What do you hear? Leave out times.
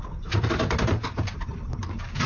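Metalwork on a steel utility truck body.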